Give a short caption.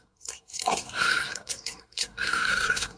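Plastic candy packets being handled and cut open with scissors: crinkling wrapper and scissor snips, in a string of short scratchy bursts and sharp clicks.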